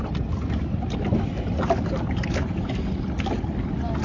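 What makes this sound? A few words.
boat engine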